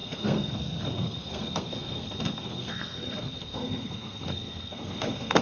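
Steady high-pitched insect drone, with scattered clicks and knocks and one sharp click about five seconds in.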